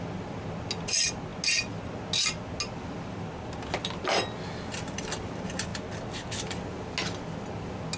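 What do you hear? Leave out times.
Coarse hand file rasping on a white metal HO locomotive frame.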